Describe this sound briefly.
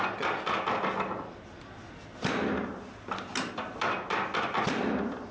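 Chiropractic drop table knocking again and again under a sacral drop adjustment, as the pelvic section is set and dropped under downward thrusts on the sacrum. A run of sharp clicks and knocks.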